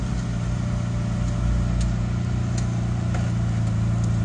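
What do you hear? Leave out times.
Jeep Wrangler Rubicon engine running at low revs as it crawls over rocks.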